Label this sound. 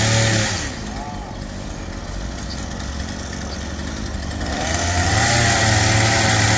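engine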